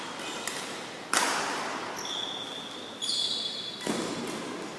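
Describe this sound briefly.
Badminton rally.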